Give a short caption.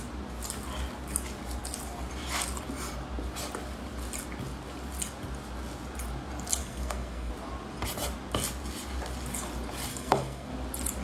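Close-up eating sounds: a metal spoon scooping and scraping dense Basque cheesecake against its plate, with soft chewing and small mouth clicks, as scattered short sharp clicks over a steady low hum.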